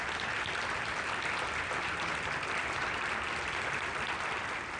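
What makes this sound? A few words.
applause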